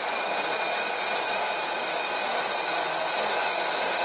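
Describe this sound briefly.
Small electric hydraulic pump of a 1/14-scale radio-controlled tipper truck running steadily with a high whine as the ram lifts the tipper trailer's body.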